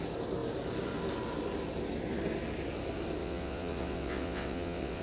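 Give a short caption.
Pragati LPG heating torch burning with a steady rushing noise, its flame played into a small crucible to heat copper balls for melting.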